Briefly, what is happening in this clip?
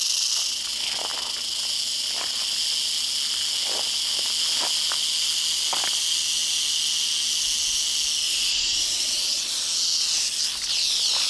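Western diamondback rattlesnake rattling its tail in a steady, unbroken buzz, its defensive warning, as it is cornered and lifted with a snake pole. A few light footsteps and rustles in dry grass come through underneath.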